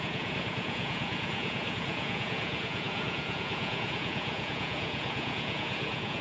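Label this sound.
sawmill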